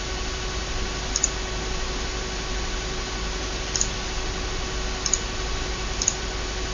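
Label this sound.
computer mouse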